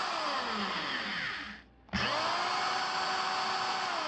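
A 1982 Milwaukee Magnum 5370-1 half-inch corded hammer drill running free in forward, in its low gear range. It winds down to a stop about two seconds in, then starts again right away and runs on steadily.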